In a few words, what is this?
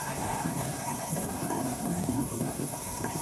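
steam engine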